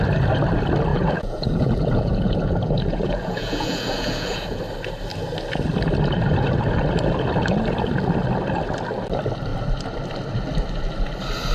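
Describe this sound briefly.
Scuba diver breathing through a regulator underwater: exhaled bubbles rumbling and gurgling in long bursts.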